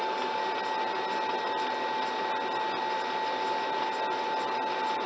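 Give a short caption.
Kyocera Ecosys FS-3140MFP+ laser printer's motors running steadily with a high whine, while the machine runs its cycle after detecting newly installed original toner.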